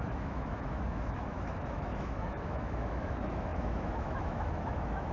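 Steady low rumble of city traffic, with a Siemens Combino tram approaching along the track in the distance.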